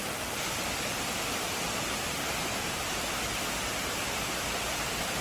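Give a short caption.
Steady, even rushing noise with no separate events or tones.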